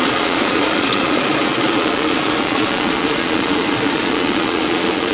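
Steady whir of a fan running in a small room, with no clear tool or parts noise over it.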